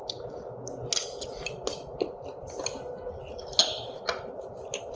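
Metal spoon and fork clicking and scraping against a plate as food is cut and scooped, a dozen or so sharp, irregular clicks, with chewing in between.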